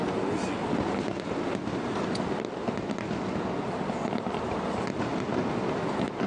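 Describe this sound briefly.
Fireworks going off.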